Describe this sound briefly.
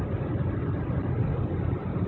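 Steady low drone of a car travelling at motorway speed, heard from inside the cabin: tyre and road noise mixed with the engine.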